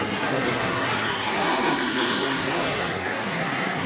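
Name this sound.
race car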